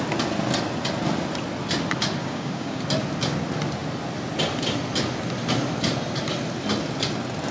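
Busy street food stall ambience: a steady din of passing traffic, with irregular sharp clinks and knocks of utensils and dishes.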